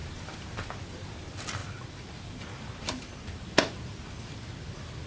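A few short, sharp clicks over a steady low hiss, the loudest a single crisp click near the end.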